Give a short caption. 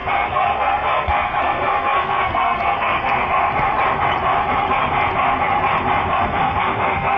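Model train, an ES44AC locomotive pulling grain hoppers, running steadily along the track as heard from a camera riding on it: a continuous whirring, whining motor-and-wheel noise with rail clatter and a quick, even pulsing.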